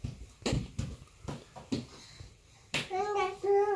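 A crawling baby's hands slapping a wooden laminate floor in a run of irregular taps, followed near the end by a small child's short vocal sound.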